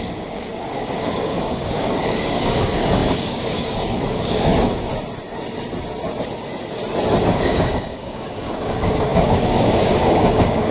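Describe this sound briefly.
N700A Shinkansen train pulling out and rolling past, its wheels clattering on the rails with thin high-pitched squeals and whines over the noise.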